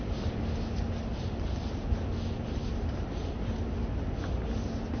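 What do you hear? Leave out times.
Footsteps scuffing along a city sidewalk at a steady walking pace, over a low, steady hum of street traffic.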